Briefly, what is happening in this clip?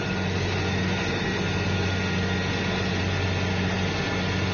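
Rice combine harvester running steadily as it cuts ripe rice: a loud, even engine hum with steady higher machine tones above it.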